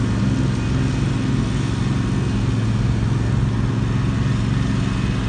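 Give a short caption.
Engine of a Spider remote-controlled slope mower running steadily, an even engine hum that holds the same pitch throughout.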